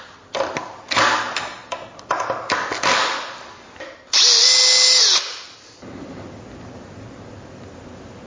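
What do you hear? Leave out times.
Cordless drill driver screwing steel pocket-door hanger brackets into the solid walnut lipping on a door's top edge.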